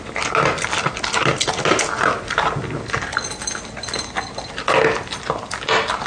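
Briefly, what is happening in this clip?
Labrador retriever crunching dry food from a glass bowl.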